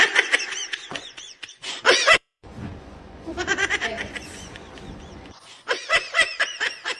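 A man laughing "ha ha ha" in quick, repeated pulses, in three bouts.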